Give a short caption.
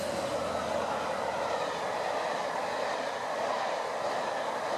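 UK trains passing at speed with horns.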